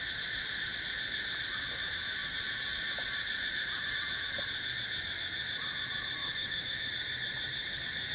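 Steady chorus of insects, a shrill drone of several high pitches held without a break.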